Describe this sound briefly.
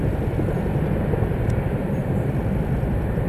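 RAF Chinook tandem-rotor helicopter flying low across the airfield and settling into a hover to land.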